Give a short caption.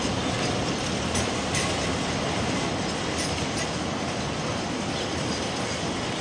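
Freight train's container flat wagons rolling past and drawing away: a steady rumble of wheels on rail with scattered clicks, slowly fading.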